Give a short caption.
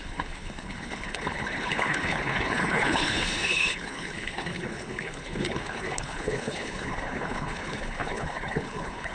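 A scuba diver's breathing heard underwater: a steady bubbling, gurgling wash of exhaled air.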